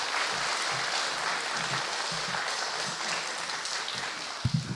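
Audience applauding steadily, dying away near the end, where a few low thumps follow.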